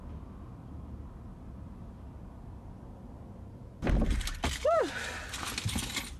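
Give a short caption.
Steady low rumble of a car idling, heard from inside the car.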